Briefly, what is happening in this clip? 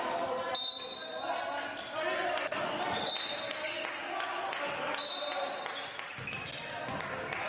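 Basketball shell-drill practice on a hardwood gym floor.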